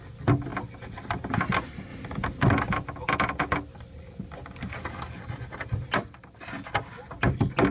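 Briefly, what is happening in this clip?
Plastic cup holder being pushed and worked into a BMW E90 center console by hand: irregular plastic clicks, knocks and rubbing, with a few sharper snaps as its clips seat.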